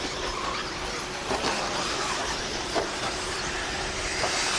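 Electric 1/8-scale off-road buggies racing on a dirt track, their motors whining up and down in pitch as they accelerate and brake, with a couple of short knocks.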